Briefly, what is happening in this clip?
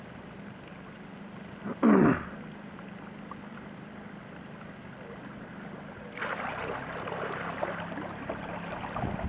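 Water rushing and splashing along the hull of a kayak being towed at speed, with the faint steady hum of the towing boat's outboard motor.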